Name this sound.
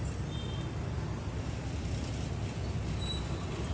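bus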